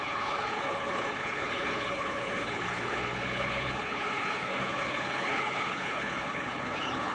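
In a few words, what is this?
fire engine siren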